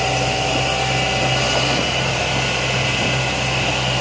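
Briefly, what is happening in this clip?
Hitachi hydraulic excavator's diesel engine running steadily while the boom and bucket move, a low drone with a higher whine held over it.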